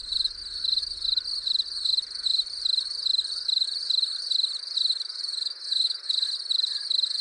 Route du Mollard, Massignieu-de-Rives, France - juin 1999 orage et merle
Merle et orage, puis grillons.
Tascam DAP-1 Micro Télingua, Samplitude 5.1